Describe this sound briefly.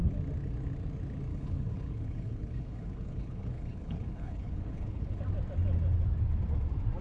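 Wind rumble and road noise on a camera carried on a moving bicycle.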